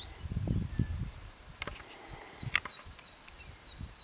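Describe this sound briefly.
Outdoor ambience: uneven low rumbling and rustling.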